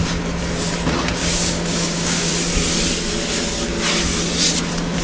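Tack cloth wiped over a car body panel in short rubbing strokes, each a brief hiss, over a steady low hum.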